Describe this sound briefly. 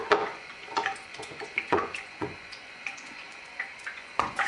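Hot oil sizzling and crackling in a non-stick karahi after deep-frying okra.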